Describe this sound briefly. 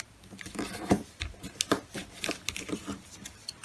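Origami paper being folded and creased by hand.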